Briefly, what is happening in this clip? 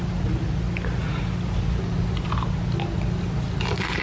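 Crusty bread being bitten and chewed, with a few sharp crunches.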